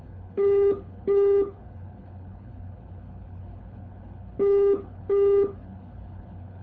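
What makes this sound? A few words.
telephone ringback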